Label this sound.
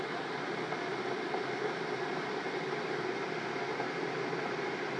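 electric kettle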